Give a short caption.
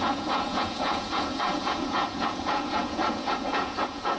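Steam locomotive hauling a train of coaches away: regular exhaust chuffs over a steady hiss of steam, the beats coming faster as it gathers speed.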